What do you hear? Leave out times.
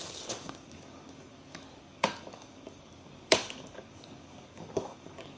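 Hard plastic tool case being handled.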